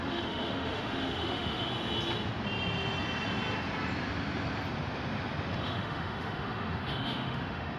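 Steady rush of road traffic from passing vehicles. Near the end a louder pitched sound cuts in suddenly.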